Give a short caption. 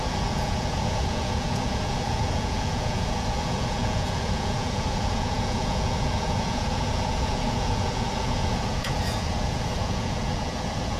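Steady mechanical hum of running workshop machinery.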